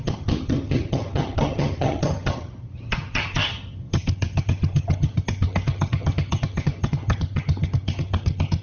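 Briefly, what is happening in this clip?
Percussive head-massage strokes.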